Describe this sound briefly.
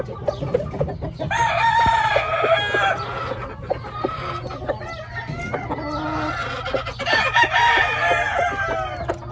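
Gamefowl roosters crowing again and again, one long crow after another, with clucking and short ticks in between.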